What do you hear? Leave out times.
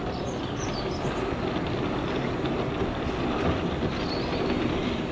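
Garden-scale model steam locomotive pulling timber wagons along the track: a steady running sound of wheels on the rails.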